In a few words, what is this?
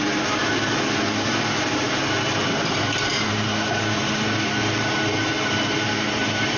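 motor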